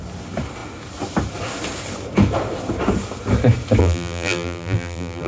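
Scattered knocks and clunks with some rustling, the loudest about two and three and a half seconds in: someone moving about and handling things in a cramped ferry cabin, over a steady low hum.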